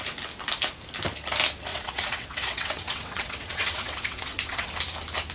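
Thin plastic packaging crinkling as it is handled and opened, in a dense, irregular run of crackles.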